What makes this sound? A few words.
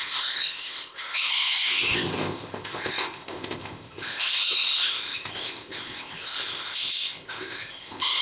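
cockatiel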